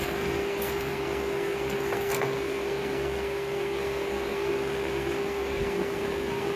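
Steady hum with one constant tone, with a few faint light ticks, once near the start and once about two and a half seconds in.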